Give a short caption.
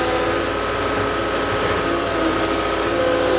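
Compact track loader's diesel engine running under load with a steady whine, its rubber tracks and bucket working as it pushes and levels loose dirt and slate.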